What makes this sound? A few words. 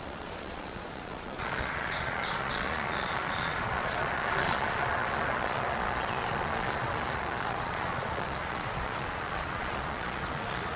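insect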